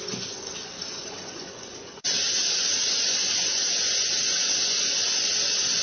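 Cool tap water running over brewed tea bags to rinse out the remaining tea. It starts as a quieter stream, jumps abruptly to a loud, steady full flow about one and a half seconds in, and fades out shortly before the end.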